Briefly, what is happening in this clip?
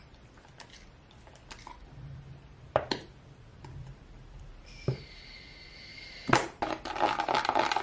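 Hair gel and leave-in conditioner being squeezed into and stirred together in a plastic tint bowl.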